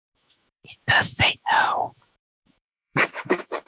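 A person's voice, quiet and breathy: a short whispered phrase about a second in, then a quick run of short bursts near the end.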